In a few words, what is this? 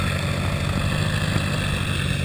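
paramotor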